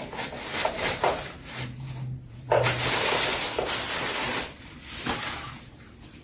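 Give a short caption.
Unpacking an impulse sealer: cardboard flaps and box sides scraping and rubbing as the sealer is slid out, with plastic wrapping rustling, in quick irregular bursts.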